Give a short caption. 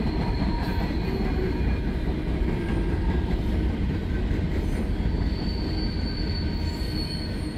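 Freight train of coal cars rolling past: a steady heavy rumble of steel wheels on rail.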